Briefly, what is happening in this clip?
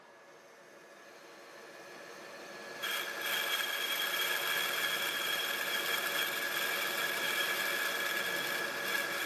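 Milling machine spindle running as a counterbore cuts into thick plastic, a steady machine whine with the chip-cutting noise rising and falling over several stretches.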